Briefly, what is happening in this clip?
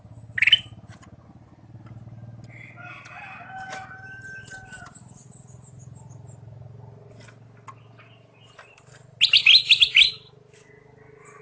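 Male ruby-throated bulbul (kutilang emas) singing.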